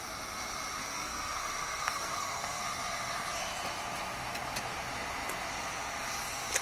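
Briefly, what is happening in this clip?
Steady hiss and hum of a car rolling slowly on asphalt.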